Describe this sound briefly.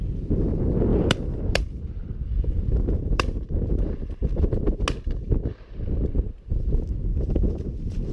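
Wind buffeting the microphone in a steady low rumble, with many scattered sharp clicks and cracks at irregular intervals.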